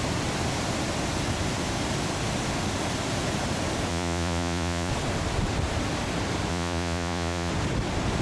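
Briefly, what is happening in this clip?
Rushing water of a mountain waterfall's cascades.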